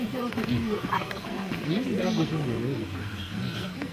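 Indistinct voices of several people talking at a distance, overlapping, with no clear words.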